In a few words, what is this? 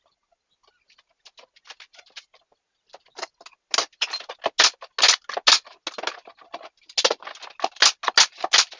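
air compressor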